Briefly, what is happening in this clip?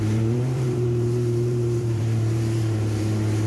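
Personal watercraft (jet ski) engine running under way, with water rushing past the hull.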